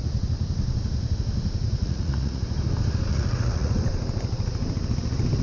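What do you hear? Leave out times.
Suzuki Gixxer 155's single-cylinder engine running steadily at low road speed, heard from the rider's seat.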